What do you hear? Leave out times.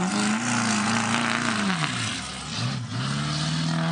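Lifted Ford Super Duty pickup's engine revving as its rear wheels spin on grass while it does donuts.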